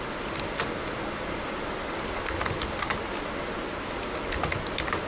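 Computer keyboard keys clicking: a handful of scattered single keystrokes, not continuous typing, over a faint steady hiss.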